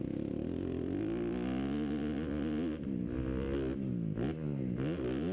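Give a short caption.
Honda CRF250R's single-cylinder four-stroke engine heard from on board, its pitch climbing and dropping again and again as the bike is ridden hard.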